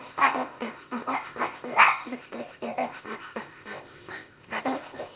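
Spider monkey and capuchin making rapid short grunting and squeaking calls while they wrestle, several a second, loudest about two seconds in.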